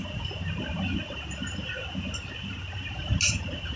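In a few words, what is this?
spoon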